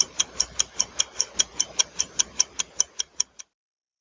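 Fast clock-like ticking, about five crisp ticks a second alternating slightly louder and softer, that cuts off suddenly near the end.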